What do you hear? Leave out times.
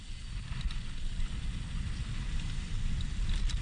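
Wind rumbling on the camera microphone during a fast mountain-bike descent, with the Giant Anthem SX rattling over the rough trail and several sharp knocks as the wheels hit bumps.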